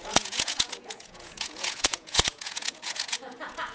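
Plastic 5x5 Rubik's cube being turned rapidly by hand: a fast run of clicks and clacks as its layers are twisted. The sharpest snaps come about half a second, two seconds and two and a half seconds in.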